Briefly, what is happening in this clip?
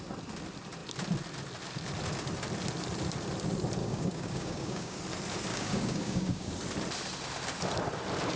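Thunderstorm sound: steady rain falling, with thunder rumbling low underneath.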